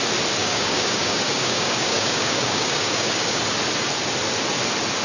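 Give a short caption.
Heavy rain together with brown floodwater rushing over and through a concrete culvert: a steady, unbroken hiss of falling and running water.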